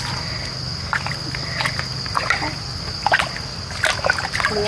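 Muddy water sloshing and splashing in a handful of short, separate bursts as hands grope through a shallow mud puddle for fish. A steady high insect drone runs underneath.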